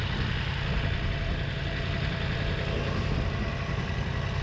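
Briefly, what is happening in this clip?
Yamaha MT-10's crossplane inline-four engine on its stock exhaust, running on the move.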